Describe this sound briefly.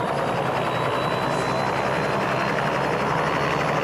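Robinson R66 Turbine helicopter running on the ground with its main rotor turning: a steady rotor chop under a high turbine whine that slowly rises in pitch.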